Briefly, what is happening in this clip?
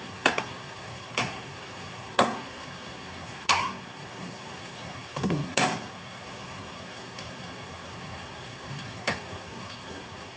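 Food frying in a pan with a steady sizzle, while a metal utensil clinks against the pan about seventeen times at irregular intervals, each strike ringing briefly.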